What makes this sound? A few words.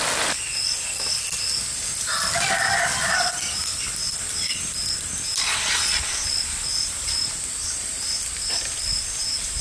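rooster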